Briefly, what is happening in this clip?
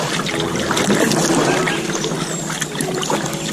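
Kayak paddle strokes.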